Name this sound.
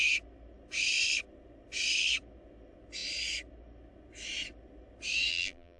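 barn owl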